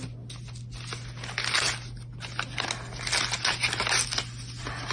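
Paper envelope rustling and crinkling as it is opened by hand, in irregular bursts.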